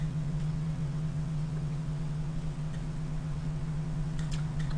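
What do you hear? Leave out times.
Loud steady electrical hum on the recording.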